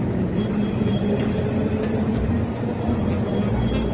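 Steady low rumble of background ambience inside a large church hall, with faint distant voices now and then.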